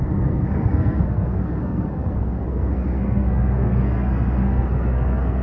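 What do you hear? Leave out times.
Diesel-hauled passenger train rolling past: a steady low engine drone with the rumble of wheels on rail.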